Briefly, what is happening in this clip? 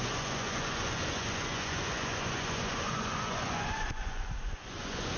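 Water rushing around a raft as it slides down an enclosed raft water slide.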